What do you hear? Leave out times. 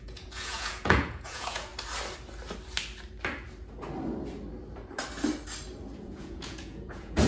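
Paper label being peeled and torn off a cardboard tube of refrigerated cinnamon roll dough, with rustling and crinkling.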